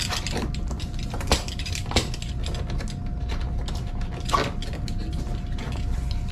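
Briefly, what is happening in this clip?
A cardboard speaker box being handled and cut open with a utility knife: scattered sharp clicks and knocks, over a steady low hum.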